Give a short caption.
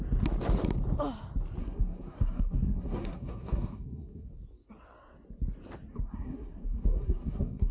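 Skis running through powder snow, with wind rumbling on the microphone and irregular thumps and scrapes.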